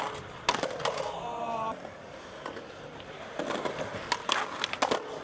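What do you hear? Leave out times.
Skateboard rolling on concrete, broken by many sharp clacks as the board is popped, hits and scrapes along a concrete ledge, and lands, attempt after attempt.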